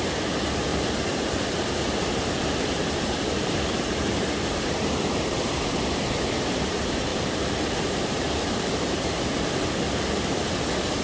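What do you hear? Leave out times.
Small waterfall cascading over boulders into a rocky pool: a loud, steady rush of water with no breaks.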